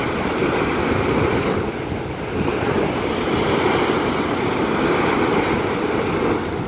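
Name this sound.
ocean waves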